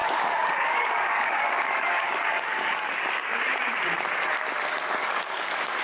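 Theatre audience applauding, a dense steady clapping.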